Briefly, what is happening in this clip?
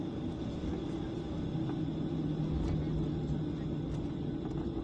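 Jet airliner cabin noise while taxiing after landing: a steady hum of the engines at low power over a low rumble, with a faint steady high whine.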